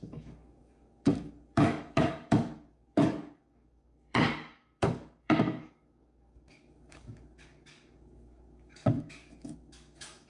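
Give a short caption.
Fresh ginger in a plastic bag being pounded on a wooden cutting board: two runs of sharp thuds, about fifteen blows in all, with a short pause between the runs.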